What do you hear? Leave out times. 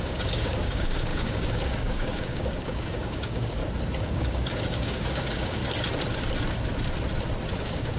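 Heavy rain pattering on a bedroom window, heard from inside as a dense stream of tiny ticks on the glass.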